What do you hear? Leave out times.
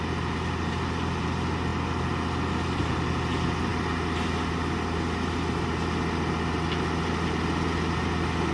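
Heavy diesel engine of earth-moving machinery running steadily.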